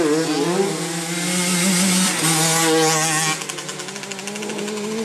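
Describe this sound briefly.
50cc motocross bike engines racing, their pitch revving up and down as the riders go round the track.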